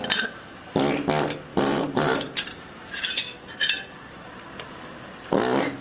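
Gison GPW-4500 pneumatic air hammer chipping ceramic tile, run in four short bursts of about half a second each, with a few sharp clinks of loose tile pieces in the gaps between bursts.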